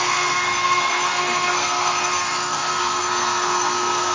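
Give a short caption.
CNC router running steadily, its spindle giving a high whine over the rushing of dust-collection suction through the brush dust shoe, as the bit mills away the waste wood from a male inlay piece.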